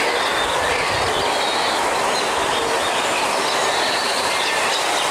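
Steady outdoor ambience of a grassy wetland: an even background hiss with faint, scattered bird chirps.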